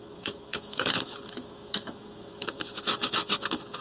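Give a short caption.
Irregular small clicks, taps and scrapes of fingers handling a low-temperature-differential Stirling engine's parts: the thin displacer rod, the foam displacer and the clear plastic cylinder.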